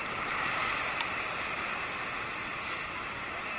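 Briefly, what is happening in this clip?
Steady rushing of whitewater rapids around a raft, an even hiss of churning water.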